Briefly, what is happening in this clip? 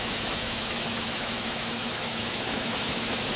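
John Deere corn sheller running steadily, driven by a tractor, shelling ears of corn. It gives a steady hum under an even, unbroken hiss.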